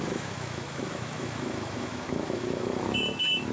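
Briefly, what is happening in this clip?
Royal Enfield Himalayan's single-cylinder engine revving unevenly as the bike is ridden through a rocky river crossing.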